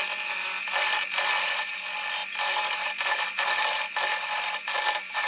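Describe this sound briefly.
Band saw cutting a curved wooden piece.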